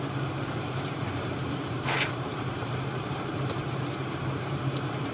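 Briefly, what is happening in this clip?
Rain-and-crackling-fire ambience.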